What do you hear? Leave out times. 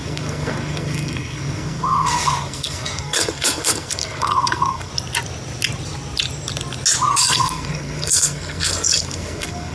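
Close-up chewing with wet lip-smacks and mouth clicks as a person eats fish and rice by hand.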